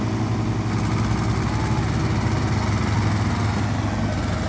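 Diesel tractor engines, a Mahindra and an Escort hitched in tandem, running hard together while hauling a heavily loaded trolley: a steady, loud, low engine drone with no change in pitch.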